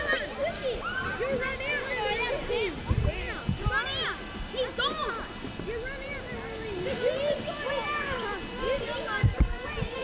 Currumbin Waters, QLD, Australia - Cricket game
Children recording a cricket game during a school holiday club, plus a bit of arguing about the game! A woodchip factory is whirring away in the distance.
Part of an Easter holiday sound workshop run by Gabrielle Fry, teaching children how to use equipment to appreciate and record sounds in familiar surroundings. Recorded using a Rode NTG-2 and Zoom H4N.
This workshop was inspired by the seasonal sound walks project, run by DIVAcontemporary in Dorset, UK.
Currumbin Waters QLD, Australia, 16 April 2015